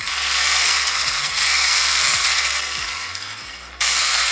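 Traxxas 1/16 E-Revo VXL's Velineon brushless motor driving the gears and drivetrain with the wheels spinning off the ground, a loud steady whir. It eases off slowly, then comes back full at once about four seconds in. This is a bench test of the freshly rebuilt slipper clutch.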